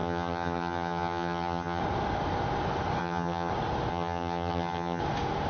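Tractor-mounted forestry mulcher and its diesel engine running steadily, with a steady whine over the low engine rumble.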